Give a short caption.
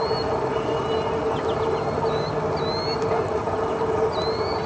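Lesser yellowlegs giving short, sharp, falling call notes, four in all.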